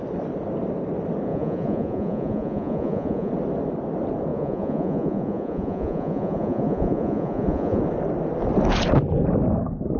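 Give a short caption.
Steady rush of wind on the microphone and water hissing along a sea kayak's hull as it surfs a wave.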